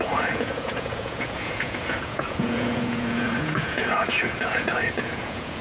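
Hushed whispering, in short breathy phrases at the start and again about three and a half to four and a half seconds in, with a few soft clicks and a brief low steady hum about two and a half seconds in.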